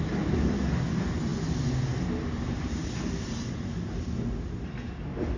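JR 205-series electric commuter train running along the platform: a steady rumble of wheels and running gear on the rails, with a brighter high hiss from about one and a half to three and a half seconds in.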